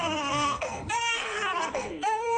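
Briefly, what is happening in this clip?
Newborn baby crying: about four short cries, each rising and falling in pitch, with brief breaths between.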